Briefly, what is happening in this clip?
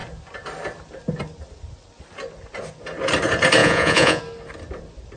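Irregular metal clicks and knocks from a portable band sawmill's bed as a squared timber is handled and set in place.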